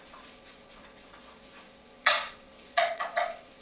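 Metal ladle knocking and scraping against a frying pan while stir-frying fried rice: one sharp clank a little past halfway, then a few quicker knocks near the end.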